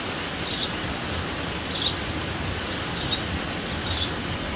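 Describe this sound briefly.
Steady heavy rain falling on a garden.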